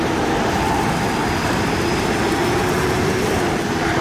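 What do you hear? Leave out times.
KTM Duke 250's single-cylinder engine running at a steady cruise, its note rising and falling only slightly, under a dense rush of wind and road noise.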